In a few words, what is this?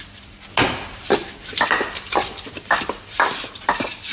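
knocking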